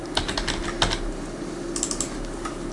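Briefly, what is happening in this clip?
Computer keyboard keys clicking: a few scattered key presses.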